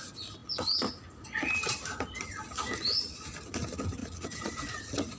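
Light clicks, knocks and scrapes of a hand handling clear plastic reptile tubs, with a few short bird chirps in the background.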